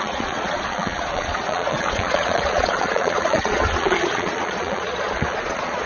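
Small mountain stream running and trickling among rocks, a steady rushing water noise, with a few soft footsteps on stone.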